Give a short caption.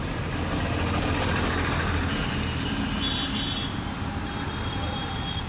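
Passing city traffic of motorbikes, auto-rickshaws, trucks and buses, with vehicle horns tooting.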